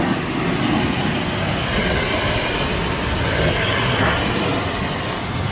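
Pressure washer spraying water on the front bumper, skid plate and winch mounting plate of a Jeep: a steady rushing spray.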